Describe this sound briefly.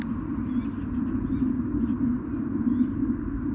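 Outdoor ambience.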